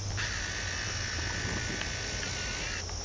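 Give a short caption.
Steady high-pitched chirring of an insect chorus, crickets.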